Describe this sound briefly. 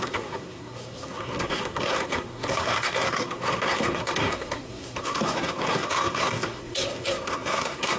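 Irregular small clicks, rustles and scrapes of electrical wires and a plastic junction box being handled as the transformer's wires are disconnected.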